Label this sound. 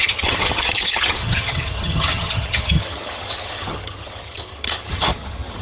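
keys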